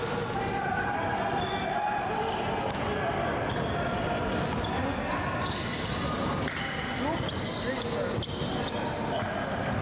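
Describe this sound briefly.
Basketball bouncing on a hardwood gym floor with indistinct voices echoing through a large hall.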